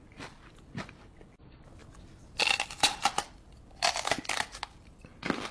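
A dog nibbling and licking at a person's chin and face close to the microphone: irregular wet clicks, smacks and crackles, coming in louder short clusters in the second half.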